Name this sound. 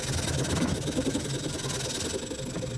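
sander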